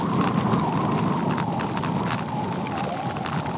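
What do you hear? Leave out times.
Wind rushing over the microphone and tyres rolling on a dirt road as a bicycle coasts downhill at speed, with a steady stream of small rattles and clicks from the bike.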